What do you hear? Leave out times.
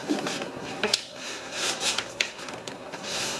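Hands rubbing and sliding a coffee bag over stacked cardboard sheets: an uneven papery scraping that swells and fades, with a few light taps.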